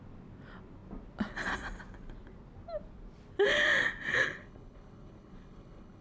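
A woman's short breathy laugh in two quick bursts about halfway through, after a softer breathy gasp about a second in.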